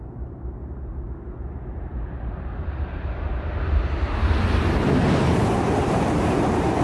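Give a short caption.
E5 series Shinkansen passing through the station at about 300 km/h without stopping.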